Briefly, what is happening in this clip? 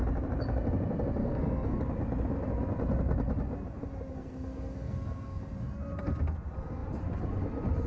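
CAT 953K track loader working: its diesel engine runs under load with a whine that wavers in pitch, over the clatter of its crawler tracks.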